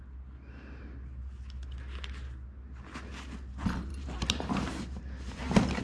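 Tools clicking and clinking as a hand rummages through an open tool bag, with scattered rustles and knocks, over a low steady hum.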